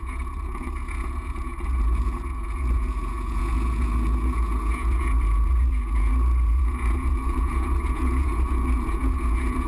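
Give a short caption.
Four-wheeler (ATV) engine running steadily under way on a rough grass trail, with a heavy low rumble.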